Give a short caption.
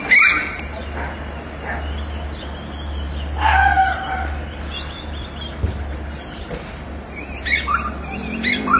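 Wild birds calling in the trees.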